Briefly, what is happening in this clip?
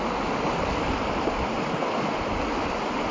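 River Esk in flood: brown floodwater rushing and churning in a steady noisy rush.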